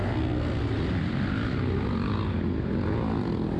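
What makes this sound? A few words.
ATV engine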